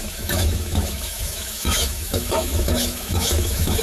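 Diced red bell pepper sizzling in oil in a metal paella pan, stirred with a wire skimmer that scrapes and knocks against the pan about ten times.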